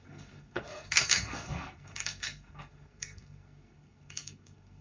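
A thin plastic glow stick being bent in the hands to crack the glass vial inside: a few short crackles and clicks, the loudest about a second in and smaller ones spread through the rest.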